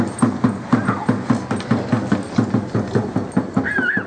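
A drum beating a steady, fast rhythm of about four to five strokes a second.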